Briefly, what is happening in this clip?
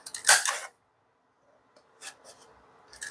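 Handheld plastic lever circle punch cutting circles out of a thin glitter EVA foam sheet.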